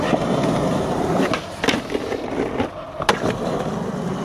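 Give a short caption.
Skateboard wheels rolling on rough concrete, with a few sharp clacks of the board.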